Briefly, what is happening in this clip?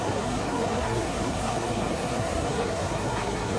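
Steady engine and road noise heard from inside a vehicle's cab as it drives along a snow-covered road.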